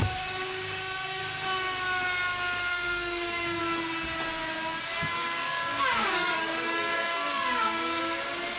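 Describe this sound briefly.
Handheld electric power tool whining steadily at high speed.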